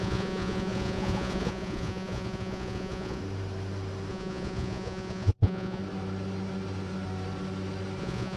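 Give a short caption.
Self-propelled forage harvester running steadily while direct-cutting sorghum silage.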